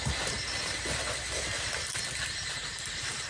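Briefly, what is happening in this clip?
A few light knocks and clicks as pumpkins are picked up and handled among the vines.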